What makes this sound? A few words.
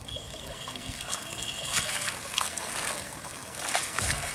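water splashing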